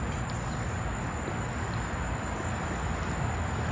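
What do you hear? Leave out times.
A steady, high-pitched insect chorus, typical of crickets.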